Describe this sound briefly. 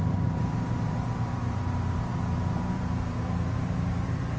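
Steady low background hum with a faint tone slowly rising in pitch; no speech.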